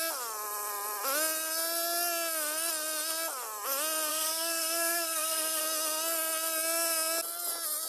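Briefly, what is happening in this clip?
Backpack brush cutter's engine running steadily as it cuts weeds.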